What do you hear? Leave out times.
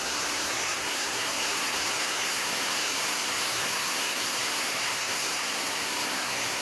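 Steady, even rushing hiss that holds at one level throughout, with no distinct events.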